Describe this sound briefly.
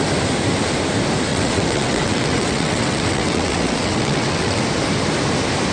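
Creek water rushing loudly and steadily down small falls and chutes over rock ledges.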